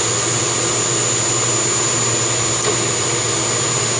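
Small CNC milling machine's VFD-driven spindle running steadily while an M5 roll-form tap in a tapping head taps holes. There is a constant hum with a steady high whine over it.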